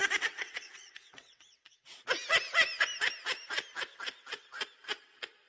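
Laughter in two bouts of rapid, evenly repeated 'ha-ha' pulses, the second bout starting about one and a half seconds in and slowing and fading toward the end.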